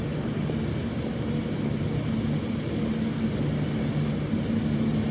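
A steady low mechanical rumble with a faint hum, like distant engine noise, with no bird calls standing out.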